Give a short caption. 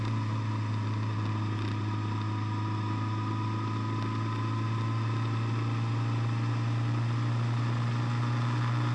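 Engine of a vehicle driving at a steady speed: a constant low hum with steady overtones, heard from a camera mounted on the vehicle.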